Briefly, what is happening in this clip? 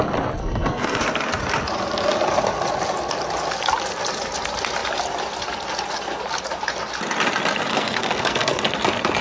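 Many glass marbles and plastic balls clattering and rolling down plastic rain-gutter chutes and splashing into a tank of water. The sound changes abruptly several times between takes.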